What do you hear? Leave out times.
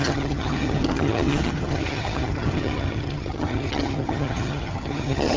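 Mountain bike riding along a dirt singletrack: tyres rolling and crunching on the dirt, the bike rattling and knocking over bumps, with wind on the microphone.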